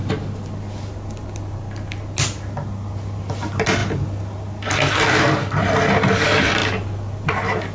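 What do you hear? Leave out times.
K'nex plastic rods and connectors being handled and snapped together: several sharp clicks, with a few longer stretches of plastic rustling and rattling.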